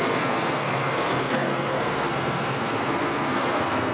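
Farm tractor engine running loud and steady under full load, pulling a weight-transfer sled.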